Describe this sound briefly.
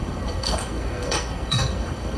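Metal fork clinking and scraping against a plate while eating, in a run of separate clicks and short scrapes.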